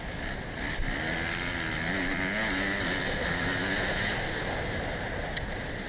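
Motocross bike engine revving up and down through a bend, heard through a helmet camera under heavy wind hiss; the engine note is clearest a couple of seconds in, then sinks back into the wind noise.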